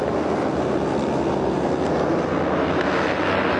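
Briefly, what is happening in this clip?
Racing motorcycle engines running on a circuit.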